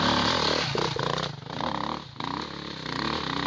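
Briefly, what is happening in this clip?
Enduro dirt bike engine revving hard as it passes and pulls up a steep slope under load.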